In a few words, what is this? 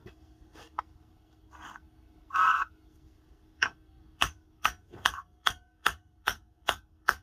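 knife blade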